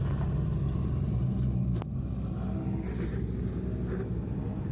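Toyota Tacoma pickup's engine running at low revs, a steady low rumble, as the truck crawls an off-road obstacle. About one and a half seconds in there is a sharp knock, after which the engine sound drops a little.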